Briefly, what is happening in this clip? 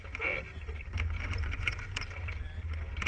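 Water rushing and splashing along the hull of a sailboat heeled under sail, with wind on the microphone and scattered sharp clicks and rattles.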